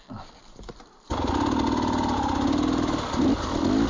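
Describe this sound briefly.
KTM two-stroke enduro motorcycle engine ridden over rough trail, the throttle opened and closed in quick bursts so the engine note keeps swelling and dropping.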